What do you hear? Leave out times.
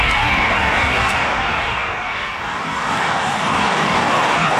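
Airliner engine noise from passing aircraft.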